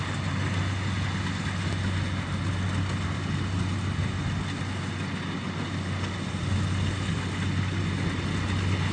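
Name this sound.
combine harvester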